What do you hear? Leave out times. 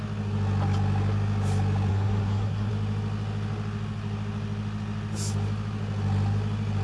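Case backhoe loader's diesel engine running steadily while the backhoe digs, its drone rising and falling slightly with the load. A few short clicks or clanks break through now and then.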